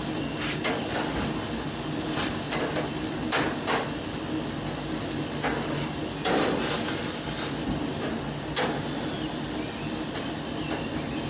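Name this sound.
grill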